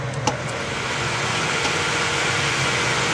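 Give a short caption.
Electric radiator cooling fan running and growing steadily louder as it spins up.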